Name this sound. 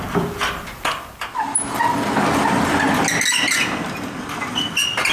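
sliding barn door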